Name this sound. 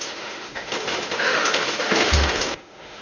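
shower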